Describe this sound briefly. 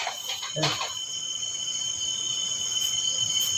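Night insects chirring steadily at a high pitch.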